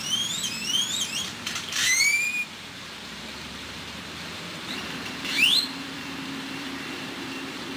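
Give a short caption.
Great-tailed grackle calling: several bouts of sharp, upward-sliding whistles.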